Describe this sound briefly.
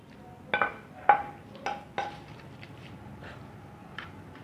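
A spatula scraping and knocking against a pan and an aluminium foil tray as creamy pasta is scooped and spread into the tray: a run of irregular clinks and taps, some with a short metallic ring.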